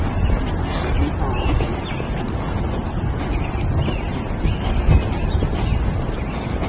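Outdoor ambience: small birds chirping now and then over a steady low rumble of wind on the microphone.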